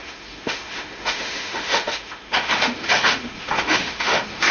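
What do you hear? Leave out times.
Irregular knocks, clinks and scraping noises in scattered bursts.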